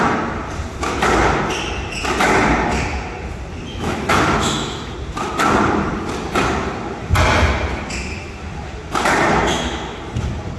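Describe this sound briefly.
A squash rally.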